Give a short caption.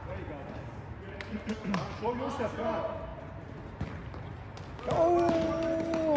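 A futsal ball being kicked and bouncing on a hardwood gym floor.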